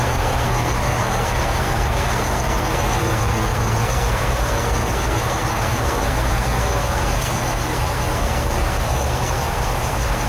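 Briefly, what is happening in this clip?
Crickets chirping: a steady high trill made of rapid, even pulses, over a low background rumble.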